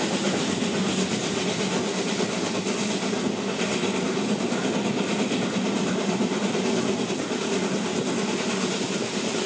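Narrow-gauge railway carriage running steadily along the line: a continuous rumble of wheels on rail, with air rushing past the open window.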